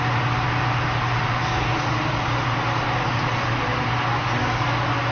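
Steady low hum with an even hiss of room noise inside a café. There are no distinct events.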